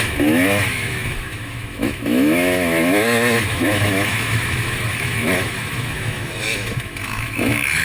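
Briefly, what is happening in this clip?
KTM dirt bike engine revving hard and easing off over and over as the rider throttles through a tight woods trail.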